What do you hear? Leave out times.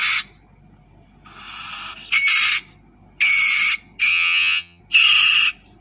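Asian palm civet (musang pandan) giving a series of raspy, hissing screeches.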